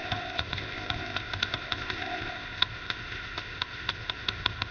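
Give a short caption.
Racing kart engine heard onboard, revving up and dropping back again and again through the corners, with many sharp clicks throughout.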